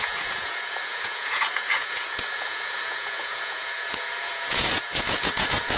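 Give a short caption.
Wire-feed welder laying beads on steel sheet.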